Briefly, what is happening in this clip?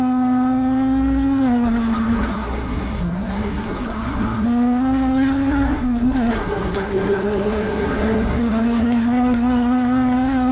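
Peugeot 306 rear-wheel-drive rally car's engine heard from inside the cabin, pulling hard on a gravel stage.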